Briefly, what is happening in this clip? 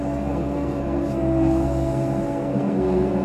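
Case 580C backhoe's engine running steadily while the backhoe arm is worked.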